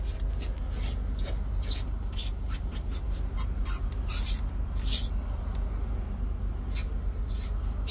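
Steady low rumble with many scattered light clicks and scrapes, as of hands working at plastic centre-console trim.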